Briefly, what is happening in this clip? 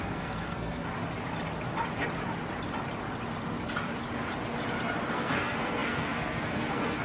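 A demolition excavator breaking down a brick building: a steady rush of crumbling masonry and debris with scattered cracks and knocks, and the machine's engine droning underneath.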